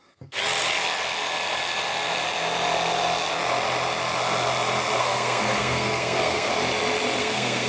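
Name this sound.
jigsaw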